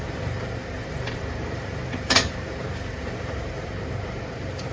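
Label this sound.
water tap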